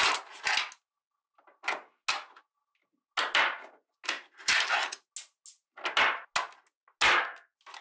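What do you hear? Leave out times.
Small magnetic balls clicking and snapping against one another in quick, irregular clusters as they are pushed into rows.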